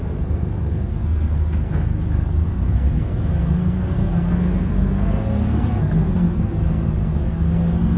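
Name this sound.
bus engine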